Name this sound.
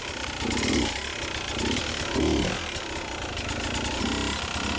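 motorcycle engine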